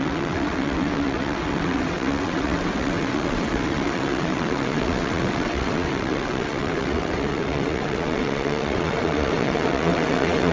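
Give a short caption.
Seoul Metro Line 2 GEC chopper-controlled electric train pulling out of the station.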